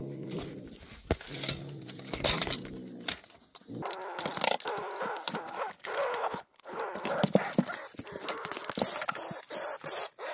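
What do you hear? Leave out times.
Cornered Virginia opossum growling and hissing with its mouth open in a defensive threat.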